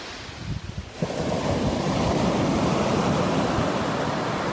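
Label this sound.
ocean waves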